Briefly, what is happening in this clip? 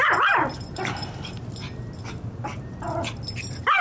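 Small Yorkshire terrier barking in short bursts.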